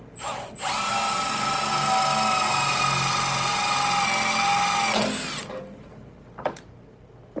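Cordless drill with a 1/8-inch bit drilling a pilot hole into the steel wall of a barbecue smoker. Two short trigger blips come first, then a steady whine for about four seconds that stops with a sharp click, and two faint clicks follow.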